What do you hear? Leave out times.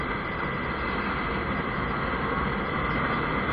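Honda CBF 125 motorcycle on the move: its single-cylinder engine and rushing wind and road noise.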